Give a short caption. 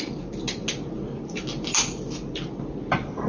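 Close-miked eating and mouth sounds: scattered wet clicks, smacks and crackles at irregular intervals.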